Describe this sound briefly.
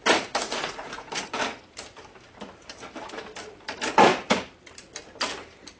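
Irregular plastic-and-metal clicks and knocks as a fuser unit is slid into an HP Color LaserJet Pro M452-series laser printer and seated in its frame.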